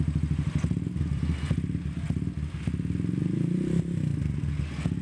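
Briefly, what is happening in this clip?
Honda GL single-cylinder four-stroke motorcycle engine idling with a fast, even putter through a newly fitted aftermarket racing exhaust (knalpot racing).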